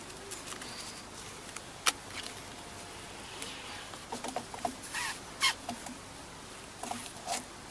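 Filler spreader scraping and tapping on a mixing board as body filler is mixed with hardener: a few sharp clicks and short scrapes over quiet room tone.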